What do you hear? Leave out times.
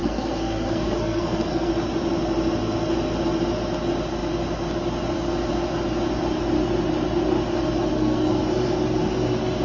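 A steady hum over an even hiss, unchanging throughout, with one prominent low-mid tone.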